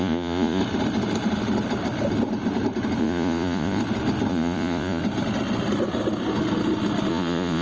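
Mercury 25 hp outboard motor running steadily, its propeller churning the water in a bucket that holds the lower unit.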